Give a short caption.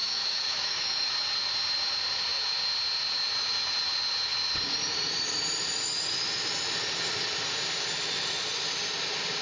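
Pilatus PC-12's Pratt & Whitney PT6A turboprop engine starting up.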